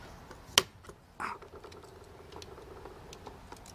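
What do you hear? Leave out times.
Screwdriver working tight screws on a metal instrument case.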